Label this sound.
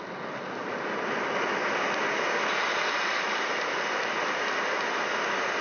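firework fountain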